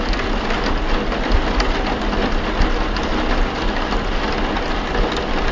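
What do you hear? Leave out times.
Steady rain falling.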